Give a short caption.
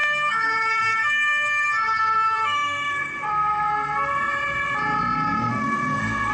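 Two-tone sirens of unmarked police cars, stepping back and forth between a high and a low note, with more than one siren sounding at once.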